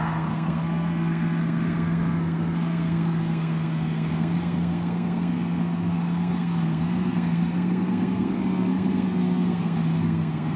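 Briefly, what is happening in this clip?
Distant John Deere 8335R tractor's six-cylinder diesel engine droning steadily under load as it pulls a plough, growing slowly louder as it approaches.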